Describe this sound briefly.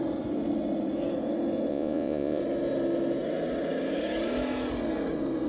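Traxxas TRX-4 RC crawler's electric motor and geartrain whining steadily as it drives.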